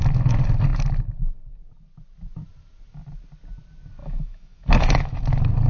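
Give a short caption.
12-volt electric ride-on toy four-wheeler (Kawasaki-branded) driving on pavement: a steady low rumble of its plastic wheels and body, with a faint whine from its drive motors.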